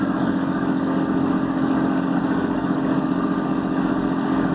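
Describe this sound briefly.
Kubota B2650 compact tractor's three-cylinder diesel engine running steadily as the tractor travels with a loaded front bucket.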